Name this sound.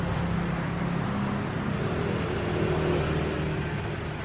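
impact driver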